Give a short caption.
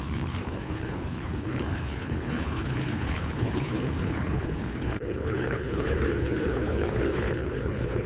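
450-class motocross bike engines running hard, loud and continuous, with the pitch rising and falling as the bikes rev.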